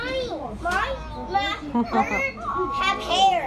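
A young girl's high voice chattering, with a laugh about two and a half seconds in.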